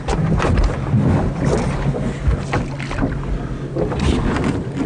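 Boat motor idling steadily, with knocks and clatter as the gill net and catch are handled on the boat's metal deck.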